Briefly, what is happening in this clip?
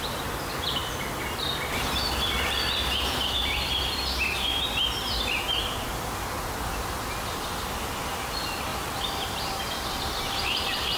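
Wild birds singing in bouts of high chirping.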